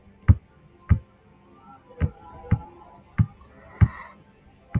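About seven sharp clicks of a computer mouse, spaced irregularly about half a second to a second apart.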